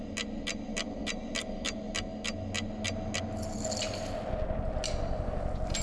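Wall clock ticking fast and evenly, about three ticks a second, over a steady low hum. The ticking stops about three and a half seconds in, and a mop then swishes across a concrete floor, with a couple of sharp clicks.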